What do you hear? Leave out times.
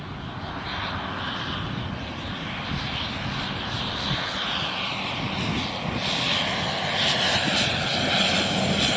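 ATR twin-turboprop airliner on final approach, its propeller and engine drone swelling as it passes low overhead.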